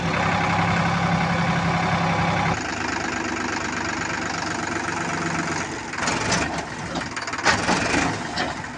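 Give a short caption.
Sonalika DI 740 III tractor's diesel engine running while the tractor is stuck in soft soil, its pitch rising and falling as it is revved. About eight sharp knocks break in along the way.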